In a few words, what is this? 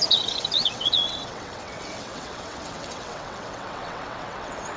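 bird song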